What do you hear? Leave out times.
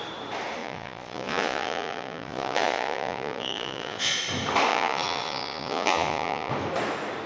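A squash rally.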